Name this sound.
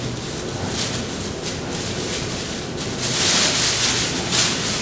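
plastic bag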